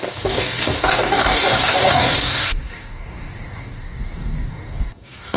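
Cubes of butternut squash tipped from a steel bowl into a hot pot, clattering against the metal and sizzling for about three seconds. Then a quieter steady hiss, and a few knocks near the end.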